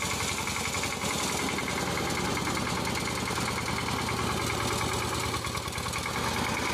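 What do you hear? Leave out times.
Small engine of a homemade jerico-style mini tractor running steadily at idle with a fast, even firing beat.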